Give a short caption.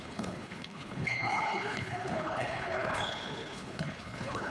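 Several handballs bouncing on a hardwood gym floor as a group of players dribble while running, mixed with overlapping chatter and calls from the players in a large gym.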